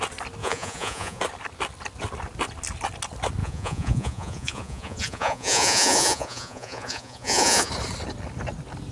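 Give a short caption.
A person eating spicy instant ramen and kimchi close to the microphone: steady chewing, broken by several loud slurps of noodles.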